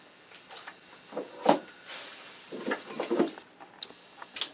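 Knives and other small objects being handled on a tabletop: a few knocks and clicks, the loudest about one and a half seconds in, a brief rustle of a plastic bag, and a sharp click near the end.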